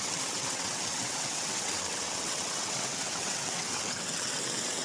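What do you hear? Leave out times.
White water of a rocky waterfall cascade rushing and tumbling over boulders, a steady loud rush.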